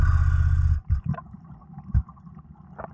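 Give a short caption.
Diver breathing underwater on a Nemo surface-air dive system.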